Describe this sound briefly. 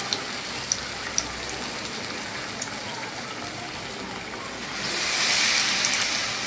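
Battered cauliflower pakoras sizzling in hot oil in a frying pan, with scattered small crackles.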